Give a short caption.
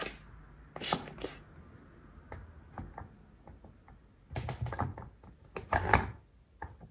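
High heels stepping on and squashing spilled white cream and squeezed plastic tubes on a hard floor: irregular knocks and taps.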